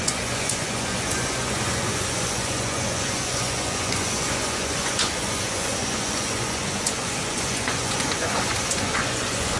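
Split firewood burning in an open steel drum: a steady rushing noise with a few sharp crackling pops scattered through it.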